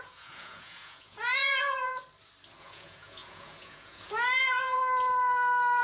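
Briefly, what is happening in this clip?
A domestic cat being showered, meowing in protest.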